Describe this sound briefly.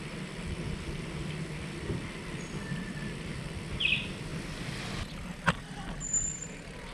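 Bicycle rolling along a concrete road, with a steady low rumble of tyres and wind on the bike-mounted microphone.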